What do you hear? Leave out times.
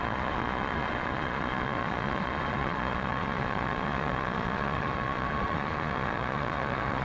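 Kolomna 5D49 V16 diesel engine of a Class 232 'Ludmilla' locomotive running loud at close range while its speed is raised towards maximum rpm.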